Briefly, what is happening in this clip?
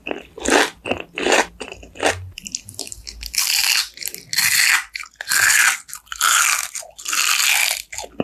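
Close-miked biting and chewing of crunchy sweets, a rapid run of crunches with short pauses; it opens with bites of cotton candy on a stick under a hard, glassy sugar glaze.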